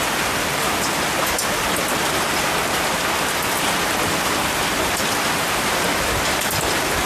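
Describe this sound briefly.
Steady rain falling, with scattered individual drops ticking through it.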